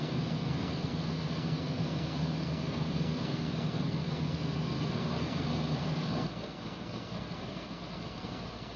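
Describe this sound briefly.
Piper PA-28's piston engine and propeller droning steadily, heard from inside the cabin.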